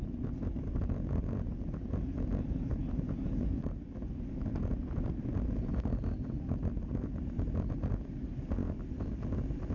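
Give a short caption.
Steady low wind rumble on the microphone of a GoPro Hero Session mounted on a road bike riding in a bunch, mixed with road and tyre noise and many small knocks and clicks.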